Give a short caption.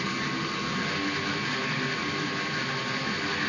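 Jackson JS30RR electric guitar through a Bugera 333 high-gain amp, playing a steady, dense distorted metal riff.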